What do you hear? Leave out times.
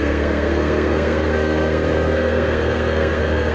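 KTM Duke 390's single-cylinder engine, stock exhaust, running under way.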